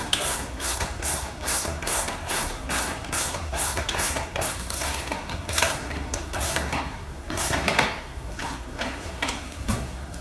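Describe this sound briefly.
Ratchet wrench clicking, faint.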